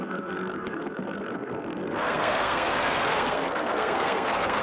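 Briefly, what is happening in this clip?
Small four-stroke pit bike engine running as the bike rides past, its pitch drifting up and down with the throttle.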